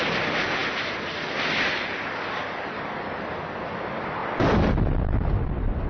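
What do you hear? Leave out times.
Rocket firing, its exhaust rushing with sharp cracks.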